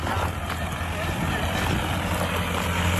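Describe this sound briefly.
Mitsubishi Montero's engine running steadily at low revs as the 4x4 crawls over deep ruts, getting louder as it comes closer.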